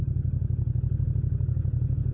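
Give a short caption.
Yamaha MT-07's 689 cc parallel-twin engine idling steadily at a standstill.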